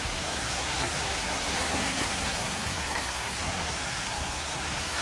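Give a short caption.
Low, steady engine hum of a passing wooden replica galleon tour ship.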